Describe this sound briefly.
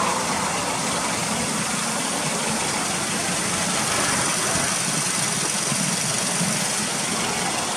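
Toyota Estima Lucida minivan's engine idling steadily.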